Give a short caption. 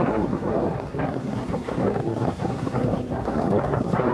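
Wind buffeting the microphone over the continuous hiss and scrape of a sledge sliding down a packed-snow run.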